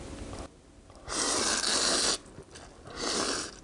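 Ramen noodles in spicy fish-stew broth being slurped from a bowl: two slurps, the first about a second long and the second shorter, near the end.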